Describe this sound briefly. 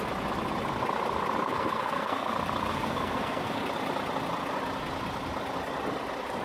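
Scania R490 tractor unit's 13-litre inline-six diesel idling steadily.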